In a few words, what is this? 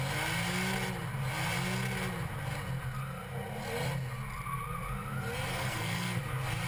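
car engine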